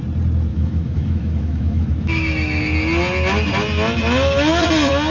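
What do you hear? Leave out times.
Motor vehicle engine rumbling steadily.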